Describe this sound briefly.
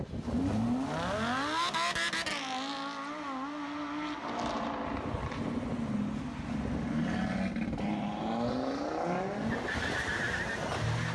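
Audi RS3 Sportback 8V's turbocharged five-cylinder engine accelerating hard as the car pulls away.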